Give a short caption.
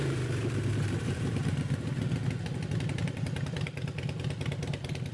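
Harley-Davidson Forty Eight's air-cooled 1200 cc V-twin running through Vance & Hines Shortshots exhaust pipes.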